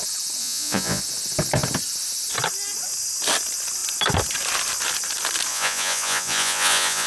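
Hard cooler box being opened: a few knocks and clunks of the lid and latches, the loudest a little before halfway, then the crinkling rustle of a plastic bag of ice being taken out and handled.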